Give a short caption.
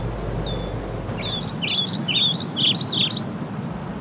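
Small birds chirping over a steady low outdoor background noise.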